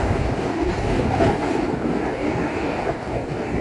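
Sea waves washing and breaking against the rocks of a breakwater, with wind gusting on the microphone.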